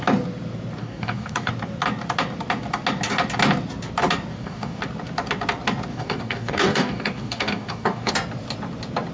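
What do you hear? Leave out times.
Clicks, taps and light metallic knocks of a flat-panel TV's perforated sheet-metal shield cage and its screws being handled and fitted with a screwdriver, coming in quick irregular runs.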